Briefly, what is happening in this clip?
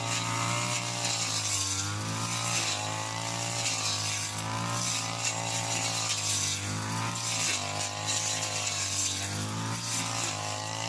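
Backpack brush cutter's small petrol engine running at high speed while cutting grass.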